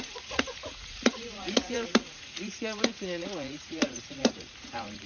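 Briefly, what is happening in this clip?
Food sizzling as it fries in a pan while being stirred.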